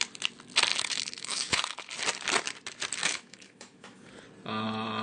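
Foil wrapper of a Yu-Gi-Oh booster pack crinkling and tearing as it is opened, busiest in the first three seconds, then quieter rustling as the cards are taken out. A short hummed voice sound near the end.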